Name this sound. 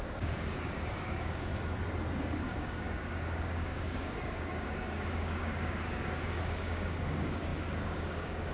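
traffic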